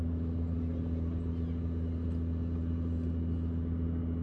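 Steady low drone of a large cruise ship's engines running, a constant hum of several deep tones.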